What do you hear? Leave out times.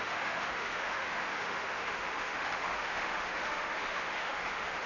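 Concert-hall audience applauding steadily after an orchestral performance.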